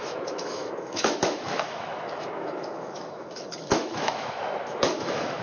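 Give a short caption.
Rifle gunfire on a shooting range.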